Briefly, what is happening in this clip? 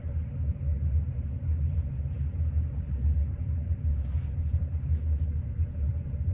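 A steady low rumbling hum.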